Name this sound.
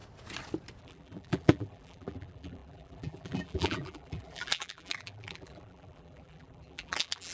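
spray paint can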